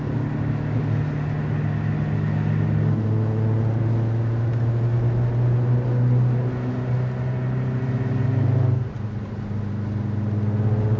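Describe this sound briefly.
Alfa Romeo MiTo Cloverleaf's four-cylinder turbo engine under load on track, its note holding and climbing through the revs and dropping back at gear changes.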